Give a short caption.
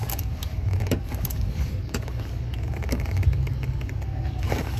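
Ratchet wrench clicking in short, irregular strokes, with scattered metal clicks, as the bolt holding the new intake VANOS solenoid is tightened. A steady low rumble runs underneath.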